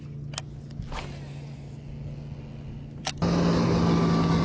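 Steady low motor hum with a few sharp clicks. About three and a half seconds in, the hum suddenly gets louder and a little higher, with a rush of noise added.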